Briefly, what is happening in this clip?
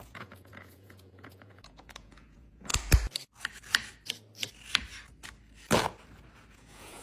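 Kitchen prep handling sounds: a knife slicing strawberries on a plastic cutting board, with food and containers being handled.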